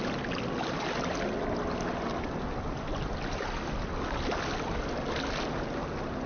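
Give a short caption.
Boat engines droning on the river: several steady tones that shift in pitch as the craft move.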